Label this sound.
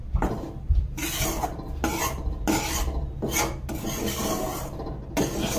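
spatula scraping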